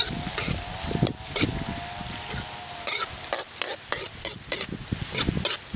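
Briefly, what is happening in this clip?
Chopped garlic and chilies sizzling in hot oil in a steel wok, with a metal spatula scraping and clicking against the wok as it stir-fries them.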